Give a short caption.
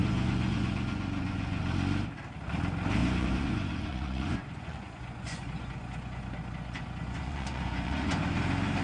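Heavy diesel engine of an earthmoving machine running and revving up and down under load, its pitch rising and falling repeatedly.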